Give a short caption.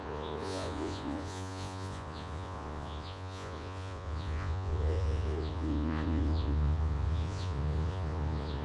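Shoes clicking and scuffing on brick paving as a small group of people moves about.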